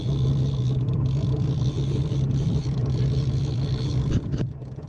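Boat engine running with a steady low drone at slow trolling speed, under a steady hiss. The whole sound briefly drops away about four and a half seconds in, then comes back.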